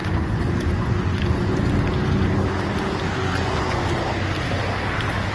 Ames, IA, USA - commercial district traffic